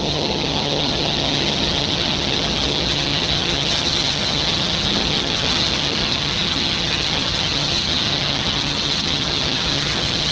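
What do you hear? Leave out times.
Loud, steady rushing of class 4 whitewater rapids.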